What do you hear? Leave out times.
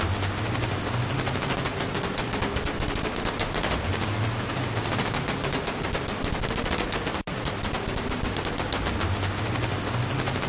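Black house bat (Hypsugo alaschanicus) calls, heard as rapid trains of sharp clicks.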